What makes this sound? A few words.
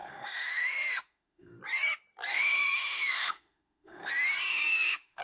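pig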